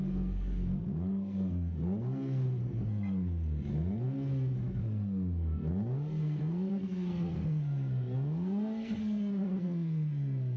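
Kia Rio's four-cylinder engine being free-revved, heard at the tailpipe through an HKS black titanium freeflow muffler. Short throttle blips make the exhaust note rise and fall about once a second, then in the last few seconds a longer rev climbs and slowly falls back down.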